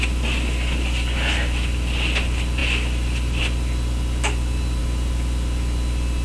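Steady low electrical hum on the recording, with faint scuffs and rustles of a person moving about and a single sharp click about four seconds in.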